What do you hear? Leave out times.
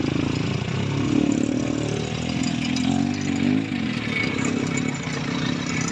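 Off-road jeep engines running under load on a steep dirt climb, heard from inside the cab of the following vehicle.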